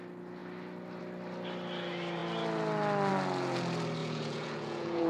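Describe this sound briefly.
Engine and propeller of a large-scale radio-controlled Extra 300 model aerobatic plane flying a display.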